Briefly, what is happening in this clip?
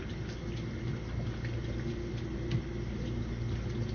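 Water running steadily from a hose at a fish-prep sink while cut gizzard shad pieces are rinsed by hand, over a steady low hum. Scattered soft knocks come as the pieces are dropped into a plastic basket.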